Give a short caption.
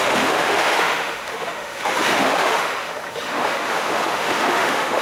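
Ocean surf: waves breaking and washing in.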